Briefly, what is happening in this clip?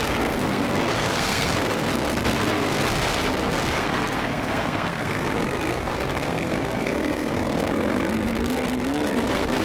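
Motocross bike engine heard close up from on the bike while racing, revving up and falling back again and again as the rider accelerates, shifts and shuts off for the track's turns and jumps.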